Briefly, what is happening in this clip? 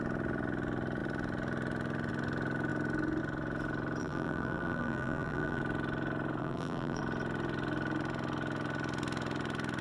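Single-cylinder diesel engine of a Kubota walking tractor running steadily under load while pulling a loaded trailer through deep paddy mud.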